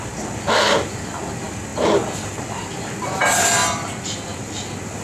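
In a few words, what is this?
handling noise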